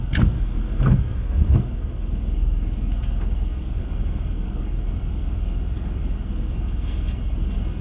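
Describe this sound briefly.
A car driving on wet city streets.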